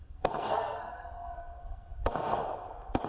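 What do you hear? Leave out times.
A scatter of light clicks and knocks.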